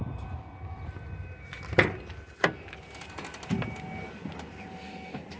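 Truck cab door being unlatched and swung open: a few sharp clunks and knocks over a low rumble.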